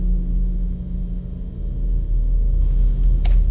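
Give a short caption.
A deep, steady, resonant drone of several held low tones, a soundtrack underscore for a tense scene.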